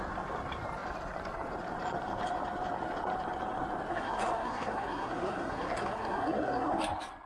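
Sur-Ron electric dirt bike's motor whining at a fairly steady pitch while riding, over a haze of tyre and wind noise. The sound cuts out suddenly near the end.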